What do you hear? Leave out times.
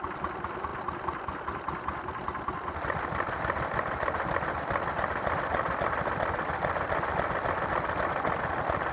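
Vintage stationary engines running with a steady, rapid chugging beat.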